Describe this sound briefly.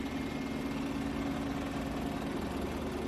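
Scania P360 truck's diesel engine running steadily, a loud even hum with a strong low drone, heard from inside the cab.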